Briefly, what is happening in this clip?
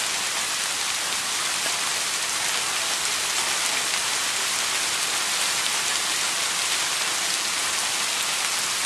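Steady rain falling on leaves and plants, an even hiss of many drops.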